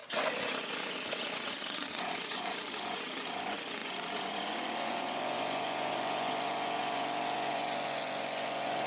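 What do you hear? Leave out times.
Handheld Echo two-stroke leaf blower engine being pull-started: a few quiet clicks, a short burst as the cord is pulled.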